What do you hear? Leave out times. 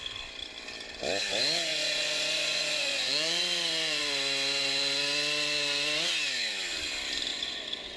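Husqvarna 346XP two-stroke chainsaw revving up and down in short bursts, with two longer spells at a steady, lower engine pitch while it cuts through wood.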